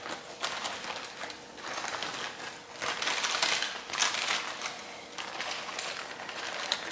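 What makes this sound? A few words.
paper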